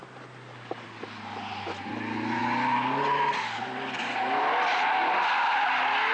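Turbocharged Mercedes 190E driven hard through a sliding corner. The engine revs up and down while the tyres squeal from about two seconds in, growing louder.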